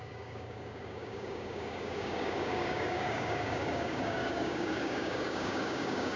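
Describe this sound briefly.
A diesel locomotive hauling a freight train of Fccpps hopper wagons passes.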